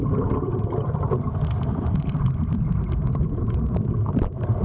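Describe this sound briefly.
Underwater noise picked up by a camera in a waterproof housing: a steady low rumble, with scattered clicks and knocks.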